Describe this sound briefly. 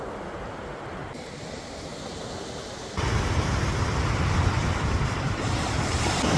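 Ocean surf breaking and washing up the beach, with wind buffeting the microphone.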